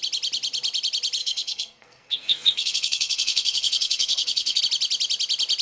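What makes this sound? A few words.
songbird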